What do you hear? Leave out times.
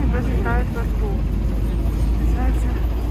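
Busy city street ambience: a steady, loud low traffic rumble with the indistinct chatter of passers-by.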